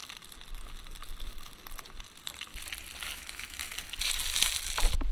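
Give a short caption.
Plastic packaging crinkling and rustling as it is handled.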